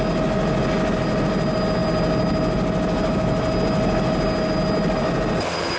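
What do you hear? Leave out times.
Light two-bladed turbine helicopter running steadily with a constant whine over its rotor noise.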